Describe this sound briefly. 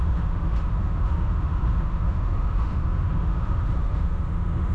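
2007 Thomas HDX school bus under way, its Mercedes-Benz diesel engine running with a steady low rumble and light rattles.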